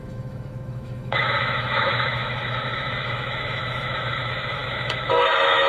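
Lionel New York Central Flyer steam locomotive's TrainSounds speaker: a steady noise comes on suddenly about a second in, then the recorded steam whistle blows loudly, a chord of several steady tones, from about five seconds in, set off by the transformer's whistle button.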